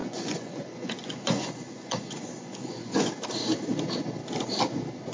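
Claw machine mechanism working: the gantry motors run as the claw moves, with irregular clicks and knocks from the claw and its carriage.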